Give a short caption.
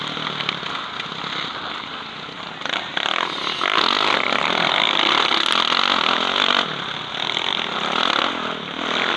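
Motocross bike engine revving hard and easing off over and over as it races round a dirt track, heard from the rider's helmet, with the loudest surges of throttle several times along the way.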